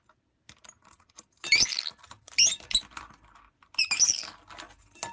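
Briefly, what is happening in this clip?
A small parrot tossing and dragging a plastic clothespin inside a nonstick metal cooking pot: irregular bursts of scraping and clattering, with the pot ringing faintly after some knocks.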